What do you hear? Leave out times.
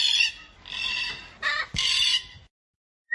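Peafowl calling.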